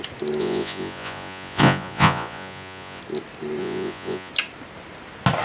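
Sharp clicks and handling noise as the plastic buckle connectors of a rope camera strap are fitted to a mirrorless camera's strap lugs. The two loudest clicks come about one and a half seconds in, close together, and another follows near the end.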